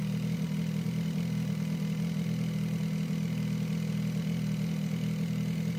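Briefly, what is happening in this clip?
Compact tractor engine running steadily under load while pulling a homemade crimper.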